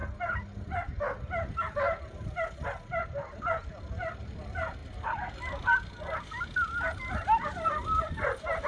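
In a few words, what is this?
dog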